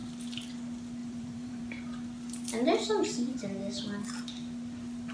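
Close-up eating sounds of people chewing fried chicken: small wet mouth clicks and smacks, with a short mumbled voice about halfway through. A steady low hum runs underneath.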